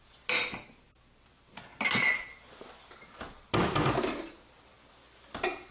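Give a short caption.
Kitchen cupboard door and dishes clattering as a coffee mug is taken down from the shelf.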